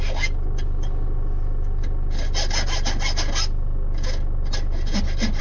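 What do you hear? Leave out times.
Hand file rasping back and forth across a freshly cut brass key clamped in a vise, squaring off and deburring the cuts. The strokes come in runs of several quick passes with short gaps, over a steady low hum.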